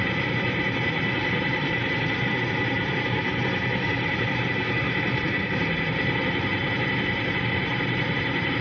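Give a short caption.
Car AM radio tuned to 1230 AM giving out steady crackling static from lightning.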